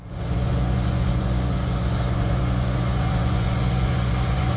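Combine harvester running steadily while cutting wheat, heard from inside the cab: a steady engine drone with a deep hum that comes in abruptly just after the start.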